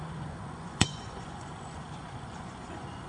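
A soccer ball kicked once: a single sharp, ringing smack about a second in, over a steady low outdoor background.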